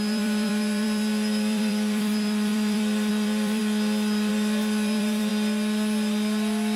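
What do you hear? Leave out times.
Benchtop bandsaw running steadily as a small plywood piece is fed through the blade.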